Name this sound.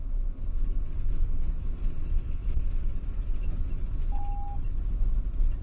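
bus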